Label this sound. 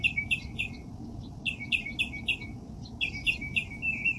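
songbird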